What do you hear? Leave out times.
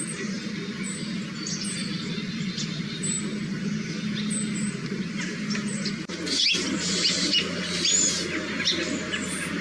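Small songbirds calling.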